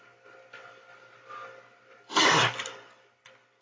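A person coughs once, sharply, about two and a half seconds in, over a faint steady hum.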